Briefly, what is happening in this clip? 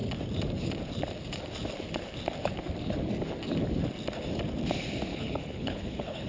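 A person running on concrete: quick footfalls over a low rumble, starting up a moment in.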